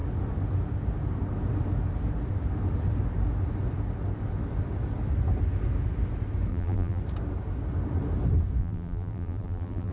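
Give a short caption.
Steady road and engine rumble of a car driving on a freeway, heard from inside the car.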